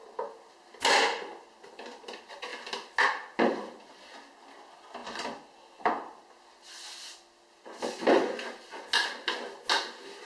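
Hard plastic parts of a stand mixer and its plastic mixing bowl knocking and clunking as they are handled: the mixer head is lifted off and the bowl picked up and tipped to turn out the dough. Irregular sharp knocks, about eight of them, with short quiet gaps between.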